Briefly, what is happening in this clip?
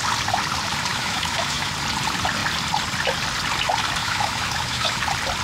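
Dense chorus of periodical cicadas: a steady hiss full of fine clicks.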